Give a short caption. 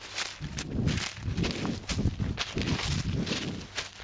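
Footsteps crunching and rustling through dry brush and leaf litter, a run of irregular crackly strokes.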